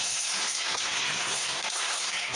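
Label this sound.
sheet metal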